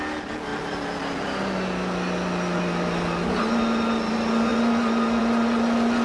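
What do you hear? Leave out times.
Slot car's small electric motor whining as the car laps the track, over a steady rattle of the car running in the slot.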